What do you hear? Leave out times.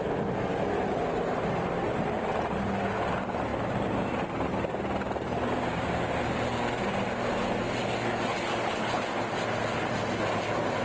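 Sea King helicopter flying over, its rotor and engines making a steady, continuous sound.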